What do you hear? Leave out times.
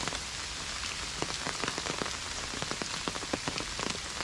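Heavy rain falling on an umbrella overhead: a dense, steady patter of countless individual drops.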